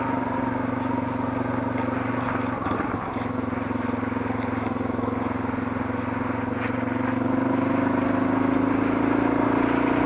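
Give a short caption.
Suzuki DR650's single-cylinder four-stroke engine running under way on a gravel road.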